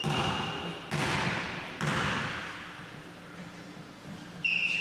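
A basketball bounced on the gym floor three times, about a second apart, each bounce echoing through the large hall, then a louder thud near the end. Two brief high squeaks sound at the start and shortly before the end.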